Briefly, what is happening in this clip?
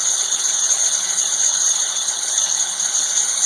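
DeWalt angle grinder running steadily at full speed, zip-tied to the cross slide of an Atlas mini lathe, its wheel surface-grinding the face of a hardened steel part turning in the lathe chuck, with the lathe's electric motor running underneath.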